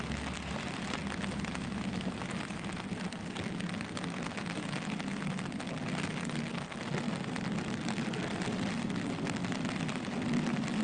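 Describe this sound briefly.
Steady rain falling on an umbrella and wet paving, a continuous hiss of fine drop patter.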